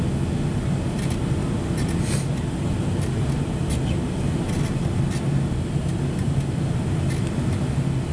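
Steady drone of a Boeing 767 cabin on its descent to land: the twin turbofan engines and rushing airflow heard from a window seat over the wing, deep and unbroken, with a few faint clicks.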